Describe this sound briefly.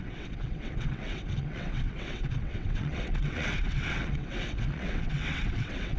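Wind buffeting the microphone of a rider galloping a racehorse, over the rhythmic low thudding of the horse's hooves striking the dirt track at the gallop.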